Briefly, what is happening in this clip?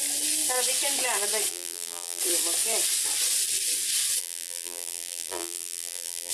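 Onion, curry leaf and spice masala sizzling in oil in a stainless steel wok while being stirred with a silicone spatula.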